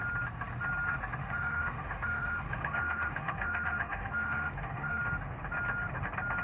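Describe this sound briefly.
Heavy Caterpillar diesel engines of a D8T bulldozer and a 657 scraper running hard during push-loading.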